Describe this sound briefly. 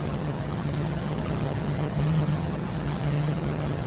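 Steady rain falling, an even hiss of drops.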